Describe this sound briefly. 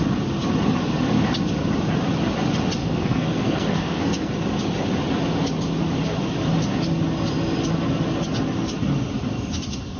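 Tissue paper rewinding and printing line running: a steady mechanical hum of rollers and drives with a high whine.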